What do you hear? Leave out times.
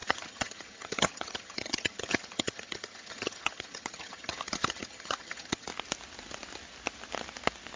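Heavy rain falling on woodland, a dense, steady patter of many individual drops hitting.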